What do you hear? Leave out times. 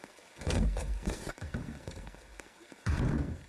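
A few dull thumps and knocks.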